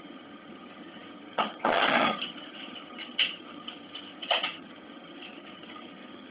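Hand tools knocking and clattering against a wooden frame: a quick cluster of clatters about one and a half seconds in, the loudest, then a few single sharp taps spread through the rest.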